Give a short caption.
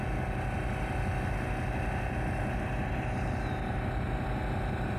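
Illinois Central Gulf GP8 diesel locomotive's engine running with a steady drone and hum as the locomotive slowly approaches.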